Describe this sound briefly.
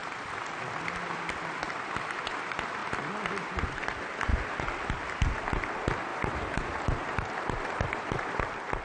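Applause from a large parliamentary assembly in a big hall.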